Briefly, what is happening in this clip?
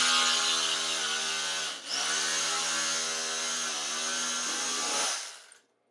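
Electric carving knife running as it cuts through slab foam.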